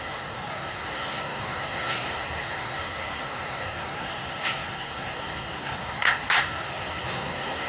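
Steady background hiss, then about six seconds in, two sharp clicks a quarter second apart as a makeup compact's lid is snapped shut.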